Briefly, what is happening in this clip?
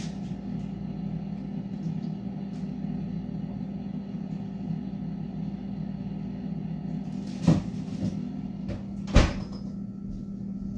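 Sharp knocks of a kitchen cupboard door being opened and shut.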